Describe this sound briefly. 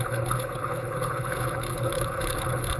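Westfield sports car's engine running as the car drives along, heard from on board with wind and road noise.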